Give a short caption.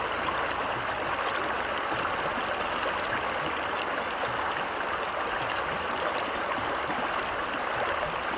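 Steady rush of flowing water, with no distinct tones or clicks.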